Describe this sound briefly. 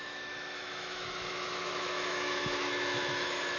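RC scale model helicopter (Eurocopter AS355 body on a Century Falcon frame) flying past.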